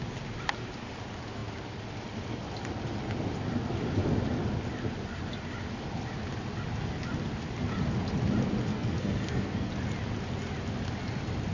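Heavy rain pouring down steadily, with a low roll of thunder that swells about four seconds in and again near eight seconds.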